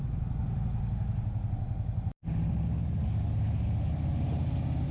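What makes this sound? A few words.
motorcycle engine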